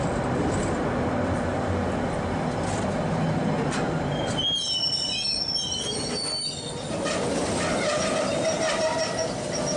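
KiwiRail container freight train rolling past close by, its wagons' wheels rumbling on the rails. From about four and a half seconds in, the wheels give a high, wavering squeal, which settles into a steadier, lower squeal that lasts to the end.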